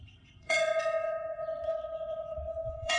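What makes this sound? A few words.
temple bell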